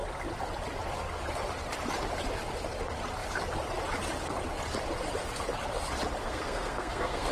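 Shallow water running steadily through a weed-choked channel, with a few faint clicks.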